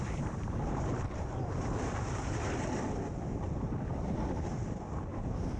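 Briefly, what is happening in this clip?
Heavy wind buffeting the microphone of a camera carried by a moving snowboarder, under the hiss of the snowboard sliding and scraping over packed snow.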